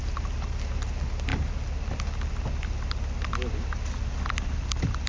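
Rain falling on wet pavement, an even hiss with many scattered drops ticking, over a steady low rumble.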